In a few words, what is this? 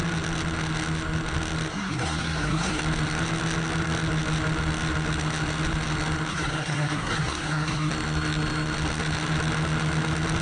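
motor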